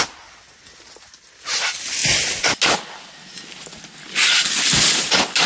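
Shovels digging into wet, muddy soil: two scraping strokes, each followed by sharp knocks of the blades.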